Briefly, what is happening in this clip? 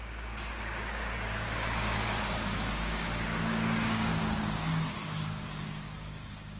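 A motor vehicle passing nearby.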